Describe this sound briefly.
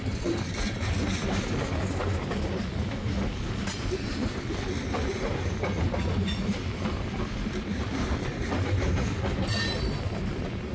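Freight cars of a bulk-grain train rolling steadily past: a continuous low rumble of steel wheels on rail, with occasional sharp clicks and clanks.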